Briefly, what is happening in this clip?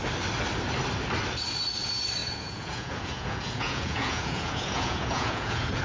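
Intermodal freight wagons, pocket wagons loaded with semi-trailers, rolling past close by with a steady noise of wheels on rail.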